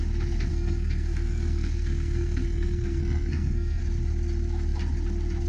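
John Deere 317 skid steer's diesel engine running steadily as the machine drives and pivots on pavement, with a steady whine held over the engine note.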